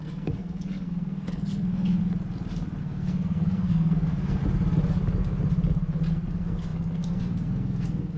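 A vehicle engine runs close by, a low pulsing drone that grows louder through the middle and eases off near the end. Heavy rain ticks and patters on an umbrella overhead.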